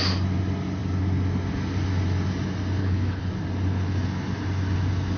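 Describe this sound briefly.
Kubota DC70 combine harvester running steadily as it cuts rice, a continuous low engine drone.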